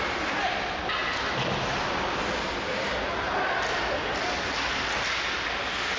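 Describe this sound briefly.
Rink sound of an ice hockey game.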